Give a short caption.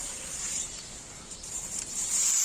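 Water running or being poured in spells.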